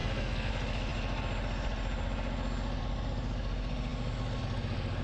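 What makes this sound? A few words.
vehicle engine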